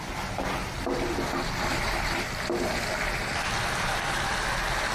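Thick masala paste of ground cashew, poppy seed and onion-ginger-garlic frying gently in a frying pan with a low sizzle while it is stirred with a wooden spatula. A few light knocks sound in the first three seconds.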